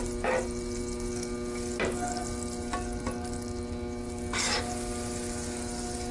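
Butter sizzling in oil on a preheated flat-top griddle: a steady faint hiss, with a few light knocks. A steady electrical hum runs underneath.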